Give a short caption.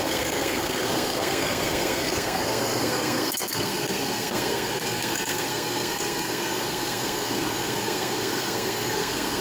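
Two handheld gas jet torches burning steadily as they heat a titanium knife scale, a continuous rushing hiss, with a few light metal clinks from the scale and tools.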